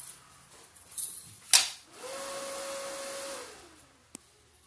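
A sharp click, then a small motor or fan hums steadily at one pitch for about a second and a half before fading out.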